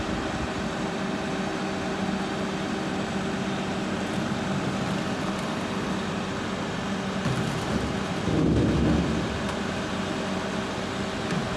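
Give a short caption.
Front-loading garbage truck's diesel engine idling steadily.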